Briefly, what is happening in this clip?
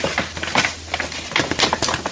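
A plastic measuring scoop being handled and filled with gainer powder: irregular rustling with sharp clicks and knocks, busiest early on.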